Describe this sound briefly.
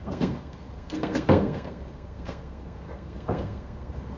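Footsteps crossing a floor.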